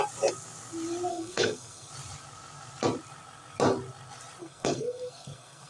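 A metal spoon stirring and mashing thick carrot halwa with khoya in a metal pot, with a few sharp clinks as the spoon strikes the pan, about one a second. A faint sizzle of frying runs underneath.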